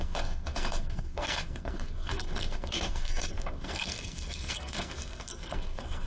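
A shrink-wrapped cardboard trading-card box being handled: scattered taps and clicks of fingers on the box, with the plastic wrap rustling, most steadily about three and a half seconds in.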